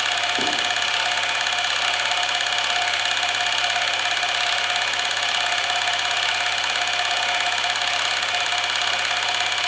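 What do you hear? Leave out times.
Steady mechanical whirring drone, like a small motor running, holding several constant tones over a hiss.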